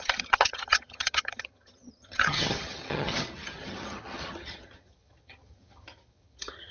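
Hard-shell guitar flight case being unlatched and opened: a quick run of sharp latch clicks, then rustling and light knocks as the lid is lifted back, with a few faint clicks after.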